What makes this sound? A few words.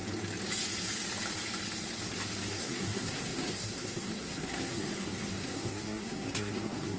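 frying fish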